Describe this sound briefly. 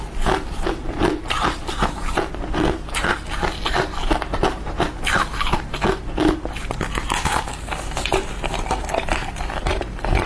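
Close-miked biting and chewing of coloured foam ice: a rapid, steady run of crisp crunches as the frozen block is bitten and crushed between the teeth.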